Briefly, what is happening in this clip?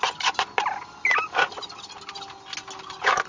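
Metal fork clinking and scraping against a ceramic plate while mashing peeled bananas, in quick, irregular clicks.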